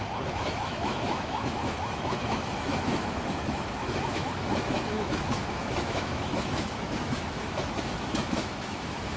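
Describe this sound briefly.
Bangladesh Railway passenger coaches rolling past at close range: a steady rumble of wheels on rail with a run of knocks as the wheels cross the rail joints.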